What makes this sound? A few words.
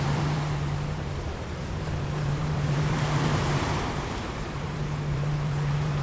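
ocean waves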